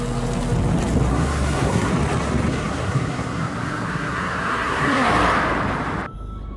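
A car approaching along a road, its engine and tyre noise building as it comes close, then cut off abruptly about five and a half seconds in. A quieter steady humming drone follows.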